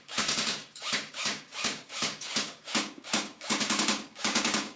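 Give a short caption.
Electric airsoft AK-47 firing on full auto.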